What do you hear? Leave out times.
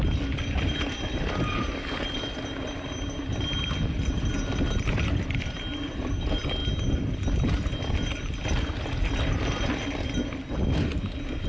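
Mountain bike riding down a rocky dirt trail: tyres crunching over dirt and stones and the bike rattling with frequent clattering knocks over bumps, under a heavy rumble of wind on the microphone.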